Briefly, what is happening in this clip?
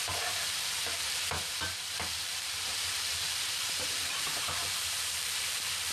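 Marinated chicken thigh pieces sizzling steadily in an uncovered nonstick frying pan over a high gas flame, frying dry rather than stewing in their own juices. A metal spatula scrapes and taps the pan as the pieces are turned.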